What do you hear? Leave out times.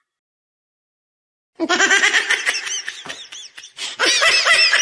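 High-pitched laughter in rapid pulses, coming in bouts.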